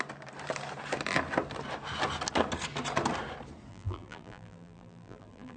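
Clear plastic blister packaging crinkling and crackling as it is handled to free an action figure. The crackle is dense for about four seconds, then dies down to a few faint ticks.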